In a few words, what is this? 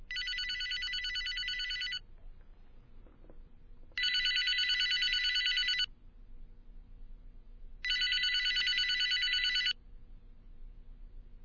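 telephone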